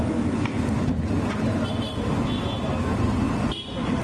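Steady street din of road traffic with background voices.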